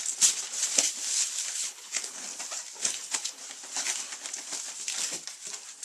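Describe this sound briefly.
Cardboard shipping box being opened and handled: flaps rustling and knocking, cardboard scraping and rubbing, with many small knocks throughout.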